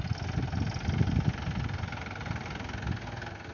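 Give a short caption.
Mahindra 575 DI tractor's four-cylinder diesel engine running steadily while pulling a fully loaded trolley.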